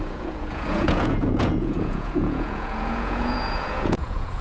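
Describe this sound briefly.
A heavy-equipment engine running steadily, with a couple of brief rising whines and a few knocks and clanks as gear is moved about.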